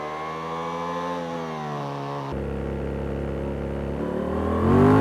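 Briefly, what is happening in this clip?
Yamaha MT-07's parallel-twin engine heard from the rider's seat, its revs climbing and falling again and again with throttle and gear changes.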